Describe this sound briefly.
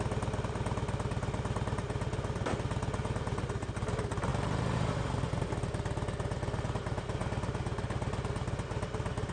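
Harley-Davidson motorcycle's V-twin engine idling steadily.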